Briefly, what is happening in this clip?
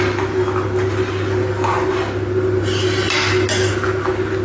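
Metal ladle stirring gravy in a metal pan, with scattered sharp clinks and knocks of the ladle against the pan.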